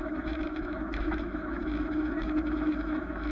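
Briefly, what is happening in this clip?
Riding noise from a bicycle-mounted camera: wind rumbling on the microphone, with a steady humming drone held at one pitch.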